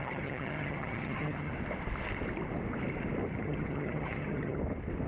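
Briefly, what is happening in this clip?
Wind noise on the microphone over a choppy sea, with water sloshing and waves breaking against the rocks.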